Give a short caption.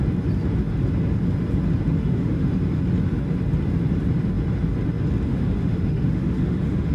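Inside the cabin of a Boeing 737-700: a steady low roar from its CFM56-7B engines and the airflow on final approach.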